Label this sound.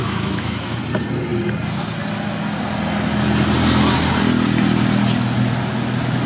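vehicle engine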